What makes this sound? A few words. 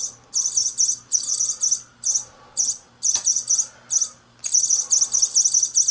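cat toy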